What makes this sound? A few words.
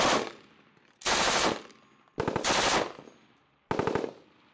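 machine gun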